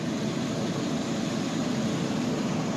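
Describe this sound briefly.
Gas-engine walk-behind surface grinder running on a bridge deck: a steady, loud mix of engine and grinding noise.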